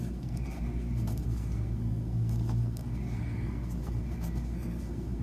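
Fine-point Sharpie marker writing on paper: faint, scratchy, short strokes with pauses between them, over a low steady hum.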